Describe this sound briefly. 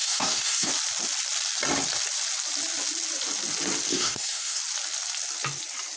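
Sliced onions and chillies sizzling in hot oil in a kadai while a metal perforated ladle stirs and scrapes them against the pan.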